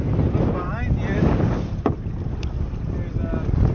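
Wind buffeting the microphone on a boat at sea, a steady low rumble, with a few sharp clicks and a brief voice about a second in.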